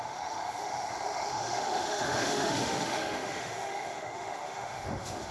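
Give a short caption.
Hi-rail ute running along the railway track.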